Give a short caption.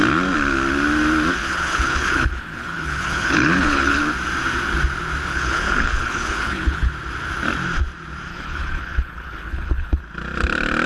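Suzuki motocross bike engine revving up and down as it is ridden over a dirt track.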